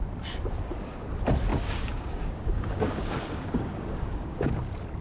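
Wind buffeting the microphone on an open boat, a steady low rumble, with a few sharp knocks and clunks, the loudest near the end.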